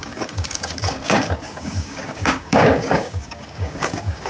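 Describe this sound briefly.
Packing tape being peeled off a cardboard box and the flaps pulled open: a few sharp rips and crackles.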